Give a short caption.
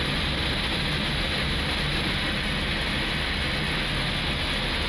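Steady airflow and engine noise on an Airbus A321's flight deck during final approach.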